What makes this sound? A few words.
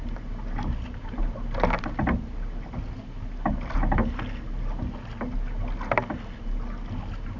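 kayak paddling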